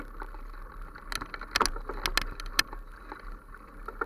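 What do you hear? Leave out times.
Continuous rustling of leaves and stems as the camera is carried quickly through dense, overgrown undergrowth. Frequent sharp clicks and knocks run through it.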